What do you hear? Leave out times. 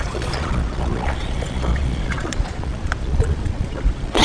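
Pond water sloshing and lapping right at the microphone as a person wades neck-deep, over a steady low rumble.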